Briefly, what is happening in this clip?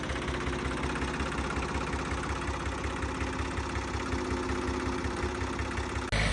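Katsu mini tractor's engine running with a rapid, even knocking beat while its dump bed tips the load.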